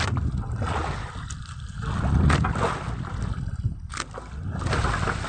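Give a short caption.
Sea water sloshing against a small fishing boat's hull over a low, steady rumble, with a few knocks.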